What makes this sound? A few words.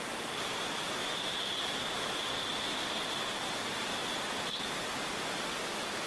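hiss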